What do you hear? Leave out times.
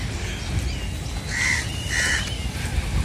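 A crow cawing: three calls in quick succession.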